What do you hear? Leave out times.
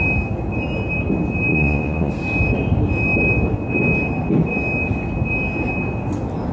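Soft gulping as a person drinks coconut water straight from a young green coconut.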